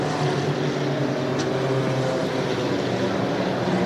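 Steady drone of running engines in the trackside sound, its pitch holding level and then stepping up slightly about three seconds in.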